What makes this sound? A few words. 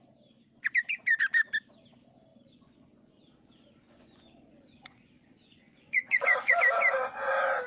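songbird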